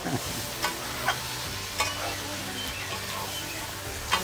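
Pork frying in a kadhai, a steady sizzle with a few sharp scrapes or knocks of the spatula against the pan while it is stirred.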